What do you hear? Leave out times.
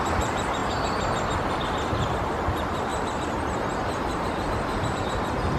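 Runs of rapid, high-pitched ticking chirps from small birds, over a steady rushing background noise.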